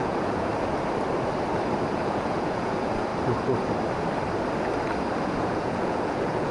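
Swollen river in flood after heavy rain, its fast water rushing steadily.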